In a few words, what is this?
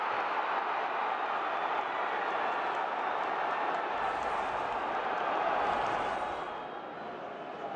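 crowd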